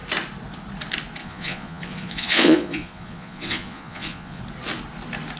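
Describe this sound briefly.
Small clicks and taps of hands working the KTM 85's carburetor top cap, throttle cable and slide spring, scattered through.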